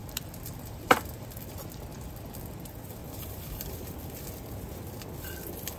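Sausages sizzling in a frying pan on a camping gas stove, a steady crackling patter that grows louder near the end as they are turned with tongs. A single sharp clink about a second in.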